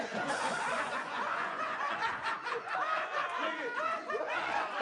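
Several people laughing at once after a joke, with overlapping voices and snickers.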